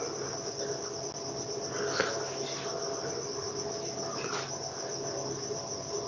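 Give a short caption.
Crickets trilling steadily over a faint steady hum.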